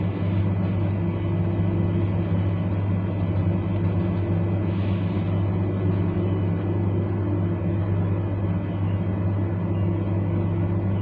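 Steady low machine hum, an unchanging drone.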